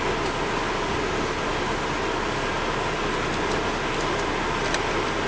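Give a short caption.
Steady cabin drone inside a 2002 MCI D4000 transit coach, its Detroit Diesel Series 60 engine running.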